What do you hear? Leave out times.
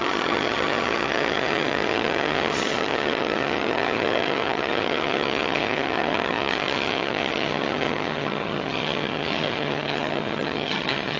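New York City subway train pulling out of an underground station.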